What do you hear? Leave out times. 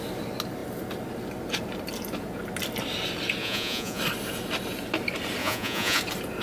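A person chewing a mouthful of rice and steamed vegetables close to the microphone, with scattered small crunches and mouth clicks.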